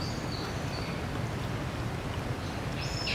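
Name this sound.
animal calls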